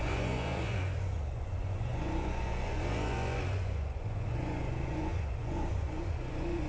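BMW F 850 GS parallel-twin engine revved up and down again and again, about every second and a half, as the bike wades through deep floodwater. The rider says the engine came close to stalling.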